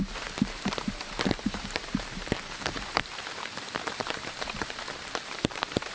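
Rain falling, heard as a steady hiss with heavy drops striking close by in many irregular sharp taps, a few with a short hollow plink.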